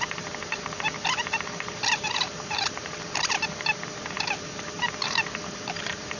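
Copper wire being wound by hand onto a radio antenna coil form: an irregular run of short scratchy clicks and chirps, several a second, as the wire is drawn around and the form is handled, turn by turn.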